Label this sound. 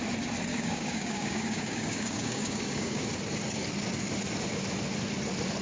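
train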